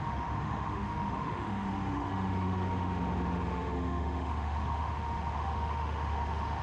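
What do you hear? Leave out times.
Heavy diesel trucks passing close by, their engines running steadily.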